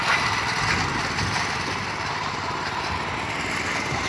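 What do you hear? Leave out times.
Small engine of a walk-behind power trowel running steadily as it smooths a fresh concrete slab.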